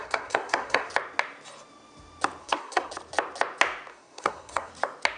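Kitchen knife chopping vegetables on a cutting board in quick, even strokes, about five a second, pausing briefly twice.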